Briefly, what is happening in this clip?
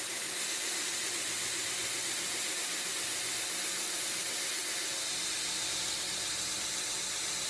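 A 2x72 belt grinder runs steadily with its ceramic belt over a 4-inch contact wheel.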